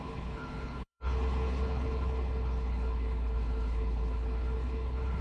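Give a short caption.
A truck's reversing alarm beeping in a steady series while the truck backs into an aircraft cargo hold, over a loud, constant low rumble.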